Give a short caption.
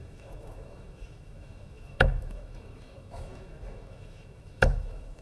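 Steel-tip darts striking a Winmau Blade 6 sisal bristle dartboard.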